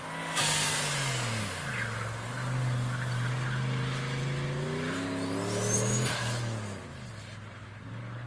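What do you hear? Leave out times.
Dodge Dakota pickup's engine revving up and falling off again and again as it is driven hard around tight cone turns, with short tyre squeals and scrubbing in the corners.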